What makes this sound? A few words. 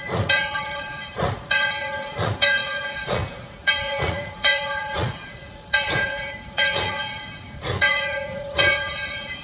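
locomotive bell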